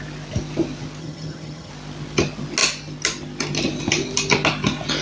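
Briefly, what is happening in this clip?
Scattered sharp metal clicks and ticks from a lever pick and tension tool in the keyhole of a Union three-lever mortice lock.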